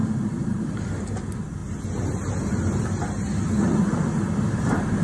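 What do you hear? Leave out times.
Rough, steady rumbling from a phone recording of an earthquake, as water in large storage tanks sloshes and spills over their rims.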